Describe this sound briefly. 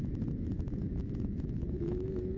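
A 250 cc racing quad's engine heard from the rider's helmet, throttled off and on around the track: its pitch drops, climbs, and holds with quick blips of the throttle.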